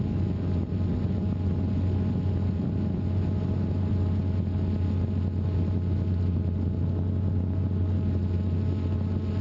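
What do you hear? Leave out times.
DJI Phantom 2 quadcopter's motors and propellers humming steadily in flight, heard through a camera carried on the drone itself.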